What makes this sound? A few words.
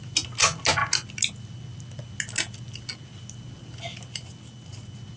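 hand tools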